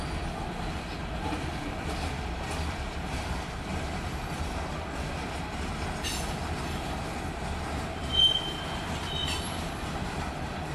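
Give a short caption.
Freight train of hopper and tank cars rolling past.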